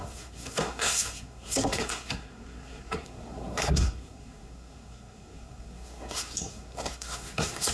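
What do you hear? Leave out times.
Tarot cards being handled and shuffled on a cloth-covered table: faint, irregular rustles and flicks of card stock.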